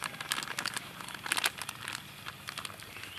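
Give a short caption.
Rice flour being handled in steel and plastic bowls: rustling of a plastic bag, flour pattering and small knocks against the bowls. Chickens are in the background, with a rooster crowing.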